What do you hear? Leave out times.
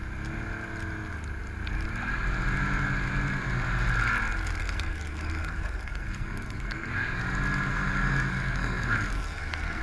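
Ski-Doo MXZ Renegade's 1200 4-TEC three-cylinder four-stroke engine working hard through deep powder, its pitch rising and falling again and again as the throttle is worked.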